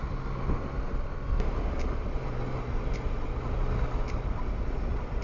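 Yamaha Tracer 900 GT motorcycle's inline-three engine running steadily as the bike rides along, heard from a camera on the bike with wind noise. A few faint high ticks come through now and then.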